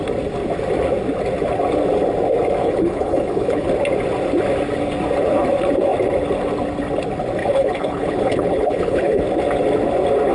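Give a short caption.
Underwater swimming-pool sound picked up by a submerged camera: a muffled, steady churn of water stirred by finned swimmers, with a few scattered clicks and knocks.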